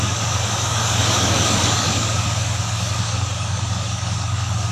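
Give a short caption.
An engine running steadily, a low even drone with no change in speed.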